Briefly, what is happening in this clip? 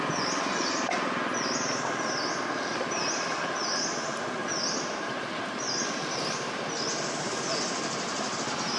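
Outdoor ambience.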